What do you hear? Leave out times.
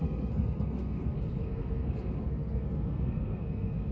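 Bombardier Class 387 Electrostar electric multiple unit heard from inside the coach while running at speed: a steady low rumble of wheels on rail, with faint scattered ticks.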